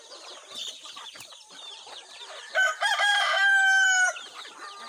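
A rooster crows once, about two and a half seconds in, in a loud call of about a second and a half that holds its pitch and then cuts off. Throughout, a flock of chickens clucks and calls while feeding.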